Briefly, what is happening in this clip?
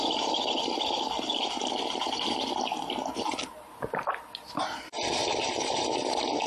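A person slurping liquid: two long, noisy slurps.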